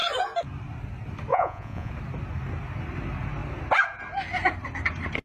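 A dog giving short pitched barks, yips and whines, with a cluster of them about three and a half to four and a half seconds in.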